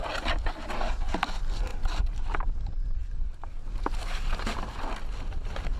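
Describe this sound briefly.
Dry sticks and brushwood snapping and cracking by hand, many irregular sharp cracks as kindling is broken and piled for a campfire, over a low wind rumble on the microphone.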